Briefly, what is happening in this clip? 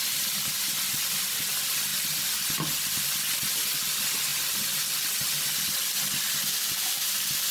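Sliced onions sizzling steadily as they sauté in sesame oil in a metal wok, softening with salt.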